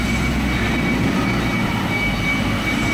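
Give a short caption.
Steady hum and rumble of metalworking machinery running in a machine shop, with a faint steady high-pitched whine above it.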